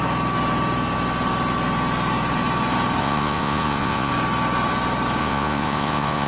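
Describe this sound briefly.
Compact tractor with a front loader, its engine running steadily as it drives along, with a steady high whine over the engine hum.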